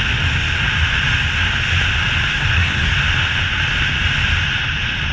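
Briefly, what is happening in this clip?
Steady wind rushing over a helmet camera's microphone as a skydiver glides down under an open parachute.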